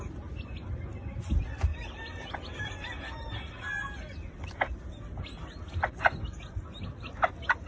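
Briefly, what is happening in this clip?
Chickens clucking in many short, sharp calls scattered throughout, with a rooster crowing.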